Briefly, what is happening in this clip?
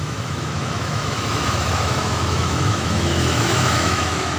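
Street traffic.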